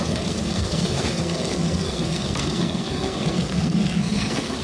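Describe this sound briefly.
Motorised Lego train running along plastic track: the small electric motor whirs steadily, its pitch wavering, with two sharp clicks.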